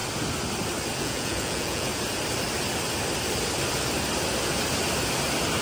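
Fast-flowing mountain river rushing over stones close by: a steady, even rush of water with no break or change.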